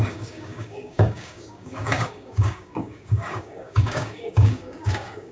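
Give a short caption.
Chef's knife chopping fresh parsley and basil on a plastic cutting board: a dozen or so unevenly spaced knocks of the blade on the board.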